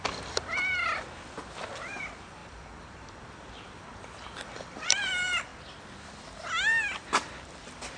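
Tabby-and-white stray cat meowing four times, short calls that rise and fall in pitch; the third wavers and the last two are the loudest.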